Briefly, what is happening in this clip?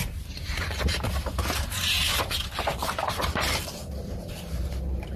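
Pages of a paperback picture book turned by hand: soft paper rustling and flapping.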